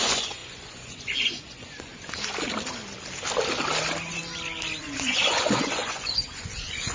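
Shallow muddy pond water sloshing and splashing in short bursts as a person wades through it knee-deep, with a faint drawn-out call about halfway through.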